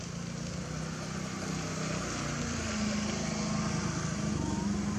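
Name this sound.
vehicle engine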